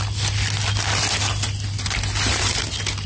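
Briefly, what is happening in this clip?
Dry fallen leaves rustling and crackling in uneven bursts as hands and a knife work through the leaf litter to cut out mushrooms.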